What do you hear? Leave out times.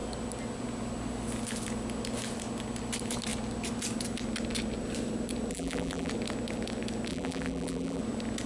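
Kitten suckling at its mother's teat.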